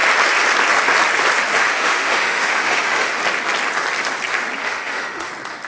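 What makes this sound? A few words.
applause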